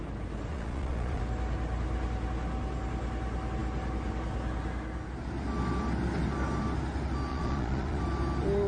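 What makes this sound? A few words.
reversing alarm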